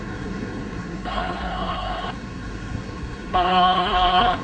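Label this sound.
doorbell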